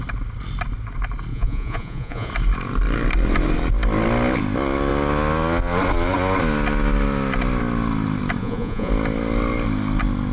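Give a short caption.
SSR150 pit bike's single-cylinder four-stroke engine running under throttle.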